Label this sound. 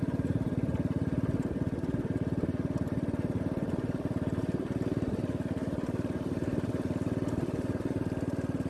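motorcycle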